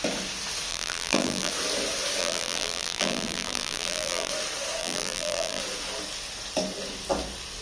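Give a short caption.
Onions and ginger-garlic-green chilli paste sizzling in hot oil in an aluminium wok.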